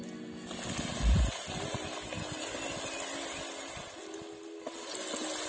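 Vegetable Manchurian balls sizzling as they are dropped one by one into hot oil in a kadai; the sizzling starts about half a second in, with a dull thump about a second in.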